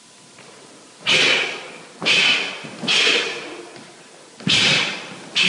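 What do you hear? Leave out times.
Taekwondo pattern techniques, each marked by a sharp burst of sound from the snap of the cotton dobok and a forceful exhale.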